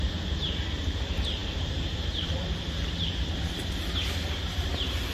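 A faint high bird chirp, falling in pitch, repeated evenly about once a second over a low steady background hum.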